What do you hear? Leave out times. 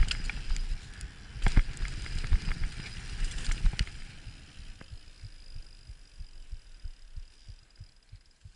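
Mountain bike riding fast down a rough dirt singletrack, heard from on the bike: a continuous low rumble and rattle of tyres, chain and frame over the ground, broken by several sharp knocks from hard hits on the trail.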